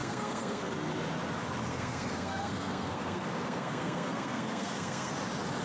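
Street traffic: cars and a van driving past close by, a steady rumble of engines and tyre noise.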